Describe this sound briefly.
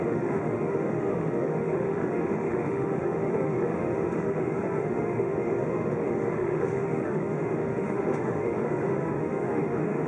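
Steady in-flight cabin noise of a KLM Boeing 777-200 heard from a window seat beside its General Electric GE90 turbofan: an even rumble of engine and airflow with a faint steady whine over it.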